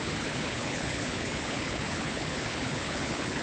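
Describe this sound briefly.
Large waterfall pouring over a wide rock ledge: a steady, even rush of falling water that does not change.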